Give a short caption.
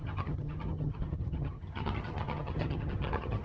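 GWR 5700 class pannier tank steam locomotive working uphill toward the listener, its exhaust beating heavily over a deep rumble.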